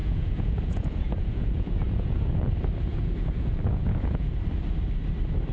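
Strong wind buffeting the microphone on the deck of a moving ferry: a steady, rumbling rush with no break.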